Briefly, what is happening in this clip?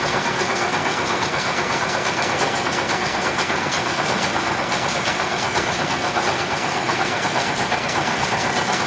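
YMM 20 rice milling machine running steadily under load, driven by a Yanmar TF 300 single-cylinder diesel engine: a loud, even mix of diesel engine running and milling machinery.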